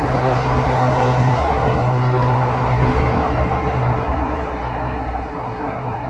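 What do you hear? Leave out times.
Road traffic at a busy junction.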